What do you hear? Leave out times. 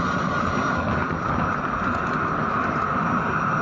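LGB garden-railway train running steadily along the track, its wheels and motor making a continuous rolling, whirring noise, heard from a camera riding on the train.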